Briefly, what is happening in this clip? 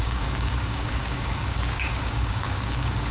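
Chicken wontons deep-frying in oil over a low-to-medium flame: a steady sizzle with scattered crackles and pops.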